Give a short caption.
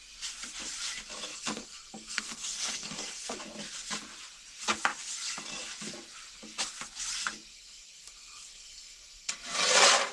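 Long thin wooden rolling pin rolling out thin flatbread dough on a floured wooden board: repeated rubbing strokes with light knocks of wood on wood.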